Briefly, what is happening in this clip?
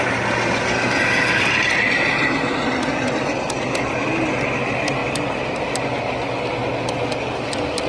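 A long G scale model freight train rolls past: a steady rolling rumble of the cars' wheels on the track.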